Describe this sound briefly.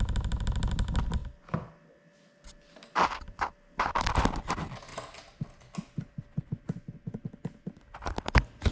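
Irregular knocks, thuds and clicks in a small room, bunched into clusters.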